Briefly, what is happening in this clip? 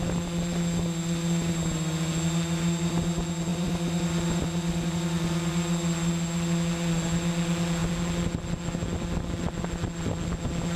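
Quadcopter's electric motors and propellers whining steadily, heard from a camera mounted on the craft, a hum of several steady pitches.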